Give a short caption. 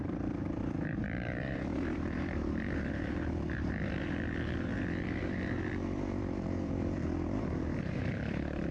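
Dirt bike engine running under load on a trail ride, its revs rising and falling as the rider works the throttle.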